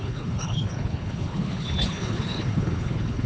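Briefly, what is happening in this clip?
Many small motorcycle and scooter engines idling in a packed traffic jam, a steady low hum.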